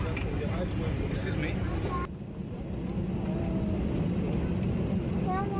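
Airliner cabin on the ground: a steady low rumble of the aircraft's running systems with faint passenger chatter over it. The background changes abruptly about two seconds in.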